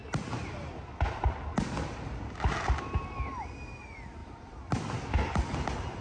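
Aerial fireworks shells bursting overhead: about ten sharp bangs, some in quick clusters of two or three, each trailing off in a short rumble.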